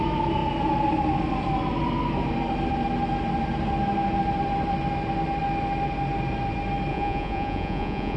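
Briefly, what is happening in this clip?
An SMRT C651 metro train's traction motors whine and fall in pitch as it brakes into a station and comes to a stop, heard from inside the carriage.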